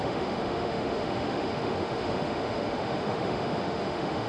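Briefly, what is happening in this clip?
High river water rushing steadily.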